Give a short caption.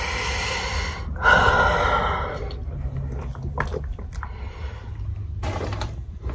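A person gulping carbonated soda straight from a plastic bottle, with swallowing and breathing noises.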